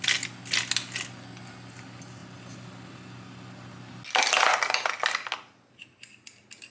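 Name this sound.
water tap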